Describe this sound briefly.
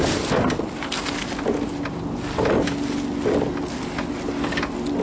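Oak firewood rounds being lifted and loaded into the cargo bed of a Polaris Ranger utility vehicle, with several heavy thuds as the rounds land and knock against each other.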